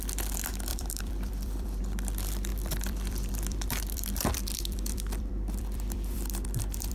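Plastic shrink wrap being torn and peeled off a DVD case, crinkling, with scattered sharp snaps, the loudest about halfway through.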